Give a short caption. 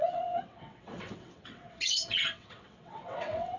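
African lovebirds giving sharp, high-pitched shrieking chirps in three loud bursts, over a lower, sliding whine.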